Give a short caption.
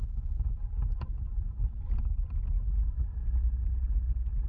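Steady low rumble of a motorbike ride: the engine running under loud, wavering wind noise on the microphone.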